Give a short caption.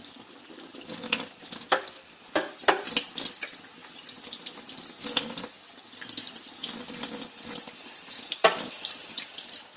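Kitchen tap running into a stainless steel sink as gloved hands rinse and rub a cuttlefish under the stream, with irregular splashes and wet handling sounds.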